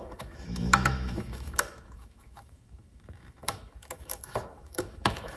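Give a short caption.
Irregular light clicks and taps of hands working a hose clamp and the rubber air-intake duct on a scooter's crankcase cover.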